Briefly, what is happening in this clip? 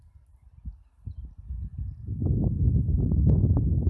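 Wind buffeting the microphone.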